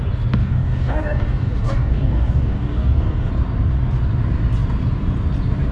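A basketball bouncing on an outdoor hard court, a few sharp knocks, with players calling out briefly between about one and two seconds in, over a steady low rumble.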